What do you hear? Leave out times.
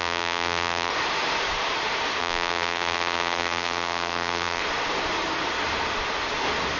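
Steady rushing rumble of an SPK32700-series ordinary passenger coach running on rails at about 60 km/h, most likely inside a tunnel.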